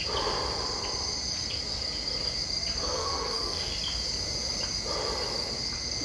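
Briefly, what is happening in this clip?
Crickets trilling in a steady, high-pitched, unbroken drone.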